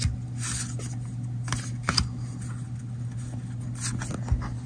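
Baseball cards handled by hand: a few faint paper slides, flicks and taps as cards are moved one off another. Under them runs a steady low hum.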